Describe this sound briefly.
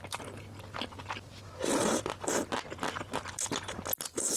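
Close-up mouth sounds of a person eating.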